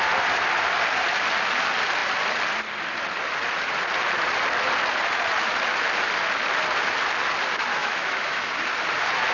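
Audience applauding steadily in a hall, a sustained ovation that briefly dips about two and a half seconds in.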